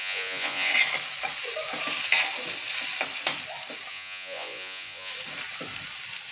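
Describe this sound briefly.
Masala egg bhurji (spiced scrambled eggs) sizzling as it fries in a nonstick kadai, with a spatula stirring and scraping against the pan in quick, irregular strokes.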